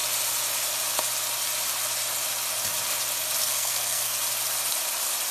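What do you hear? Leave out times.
Chopped onions and garlic sizzling steadily in hot oil in a metal pan, stirred with a spatula that knocks against the pan a few times.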